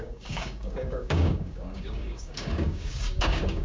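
A heavy thump about a second in, the loudest sound, and a second, softer knock later on, with quiet talk between.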